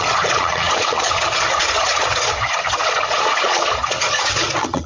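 Thin crepe batter of flour, eggs, water and oil being stirred fast in a metal pot, a steady wet swishing with fine rapid scraping against the pot. The batter is being mixed until smooth.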